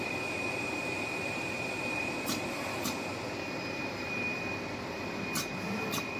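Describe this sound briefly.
Richpeace automatic single-ply cutting machine running: a steady machine noise with a constant high whine, broken by frequent sharp clicks as the cutting head works across the paper.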